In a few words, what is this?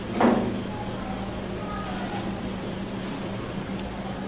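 high-pitched tone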